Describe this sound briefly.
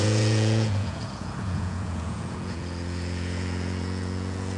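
A steady hiss.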